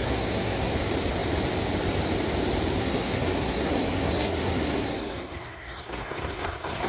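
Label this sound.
rushing noise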